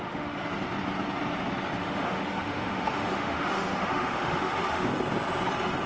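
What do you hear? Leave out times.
Heavy diesel engine of a Caterpillar 345CL excavator running steadily under load while it drags a flooded crawler dozer out of a ditch.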